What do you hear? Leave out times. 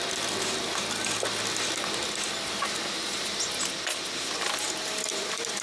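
Light metallic clicks and small rattles of bolts and a bracket being handled and fitted by hand in a car's engine bay.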